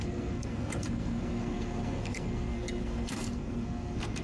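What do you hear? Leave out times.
Hand tools clinking and rattling as they are handled in a metal tool chest drawer, over a steady hum of workplace machinery or ventilation.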